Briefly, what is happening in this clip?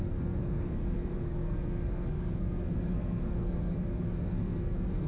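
Inside the cabin, the CUPRA Leon Sportstourer e-Hybrid's 1.4-litre TSI four-cylinder petrol engine runs at a steady high pitch at full throttle near its top speed, around 215 to 223 km/h. A dense rumble of wind and road noise lies under the engine tone.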